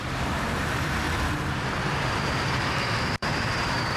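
BMW 328i's inline six-cylinder engine idling steadily, heard from outside the car over a steady rushing background noise. The sound drops out for an instant about three and a half seconds in.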